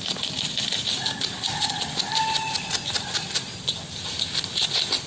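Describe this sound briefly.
Patter of a baby monkey's hands and feet scrabbling over plastic artificial turf: scratchy rustles and light clicks.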